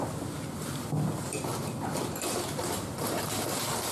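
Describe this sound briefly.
Handling noises on a workbench: two sharp knocks.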